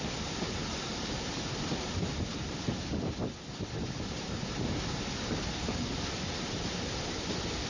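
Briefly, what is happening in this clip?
GWR 56xx class 0-6-2 tank engine working a train.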